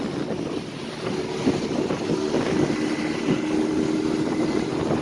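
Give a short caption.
Small tiller outboard motor running at speed, pushing a fishing boat across choppy water, with water rushing past the hull and wind buffeting the microphone.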